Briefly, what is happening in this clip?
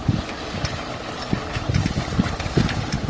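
Wind buffeting an open microphone over a steady wash of water noise, with irregular low thumps.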